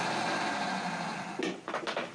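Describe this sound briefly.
Model railway train running.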